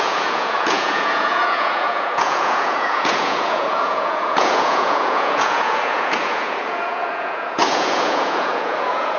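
Sharp bangs echoing through a large sports hall, roughly one a second at uneven intervals, over the chatter of a crowd.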